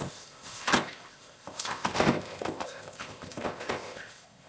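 A dog tearing at and dragging a cardboard box across a hardwood floor: irregular rustling, scraping and knocks of cardboard, loudest about a second in and again near the middle.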